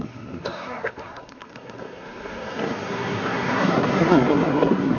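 A motor vehicle engine speeding up, its pitch rising, with a rushing noise that grows steadily louder through the second half.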